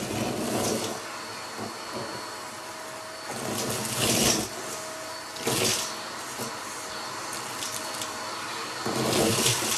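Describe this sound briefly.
Vacuum cleaner running, its motor whine steady.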